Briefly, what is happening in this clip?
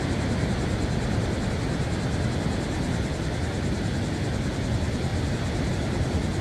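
Ocean surf washing steadily against a rocky shore, an even low rush with no breaks.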